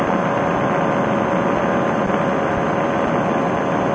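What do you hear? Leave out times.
Paramotor trike engine and propeller running steadily in cruising flight: a constant drone that holds one pitch throughout, picked up through a Bluetooth headset microphone.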